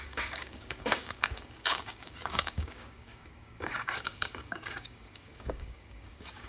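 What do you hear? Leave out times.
A trading card being slid into a clear plastic sleeve and holder by hand: irregular rustling and crinkling of thin plastic with small clicks.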